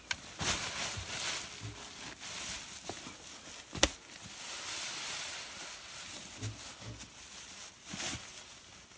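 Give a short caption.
Woven plastic feed sacks rustling as dry feed meal (corn grits, wheat flour, soybean meal) is poured from them into a plastic trough, a steady hiss and rustle with a few sharp clicks and knocks along the way.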